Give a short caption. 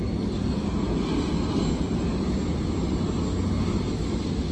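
Steady jet aircraft noise, a continuous low rumble and rush.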